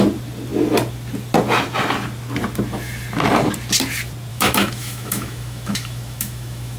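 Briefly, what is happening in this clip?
Small neodymium magnetic balls clicking and snapping together as they are handled and pressed into place, in irregular sharp clicks and quick runs of clicks, over a steady low hum.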